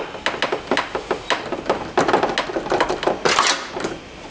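Ratchet clicking about three times a second as a headlight mounting nut is backed off, pausing about three and a half seconds in.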